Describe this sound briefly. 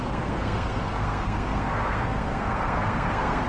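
Gasoline pump running and fuel flowing through the nozzle into a pickup's tank.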